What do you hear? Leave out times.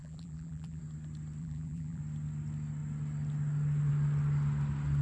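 A motor vehicle passing close by.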